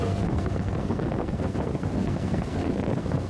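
Wind buffeting the microphone on a moving motorboat, over the rush of its churning wake and the steady low hum of its engine.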